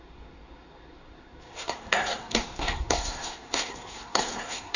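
Steel spatula scraping and stirring peanuts, split dals and mustard seeds around a stainless steel kadai as they roast, in a run of irregular sharp metallic scrapes and clinks that starts a little under two seconds in.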